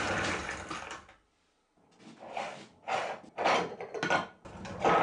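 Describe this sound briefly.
Electric meat grinder running steadily with a motor hum, grinding dyed boiled eggs through its cutting plate.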